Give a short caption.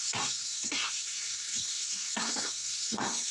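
Onion rings sizzling in butter in a nonstick frying pan.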